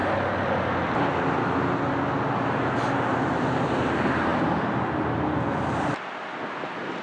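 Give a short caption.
Road traffic noise: a steady wash of passing vehicles with a low engine hum, which shifts abruptly in level several times.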